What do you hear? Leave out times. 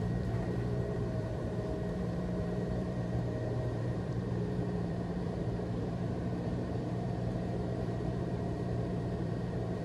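Interior of an electric commuter train standing at a station.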